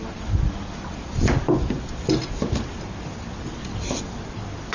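Kitchen knife cutting taro on a round wooden chopping board: a handful of short, sharp knocks of the blade on the wood at uneven intervals.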